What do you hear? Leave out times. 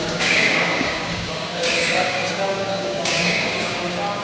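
Indistinct voices of several people talking in a large indoor hall, none of them close or clear.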